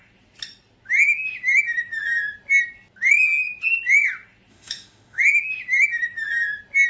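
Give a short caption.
Two cockatiels whistling a duet.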